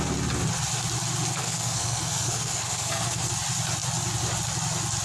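Eel frying in hot oil with lemongrass and chili: a steady sizzle with small scattered crackles, over a steady low hum.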